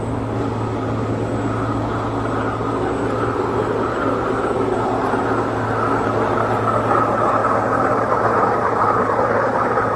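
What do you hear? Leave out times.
2007 Techni Intec 612 waterjet running with its 66,000 psi Techni ESP 66 NXT pump.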